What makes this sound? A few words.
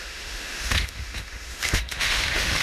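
river rapids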